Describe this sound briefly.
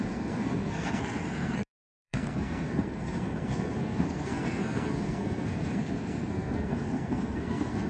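CSX freight train of boxcars and covered hoppers rolling past close by: a steady rumble with wheels clattering over the rail joints.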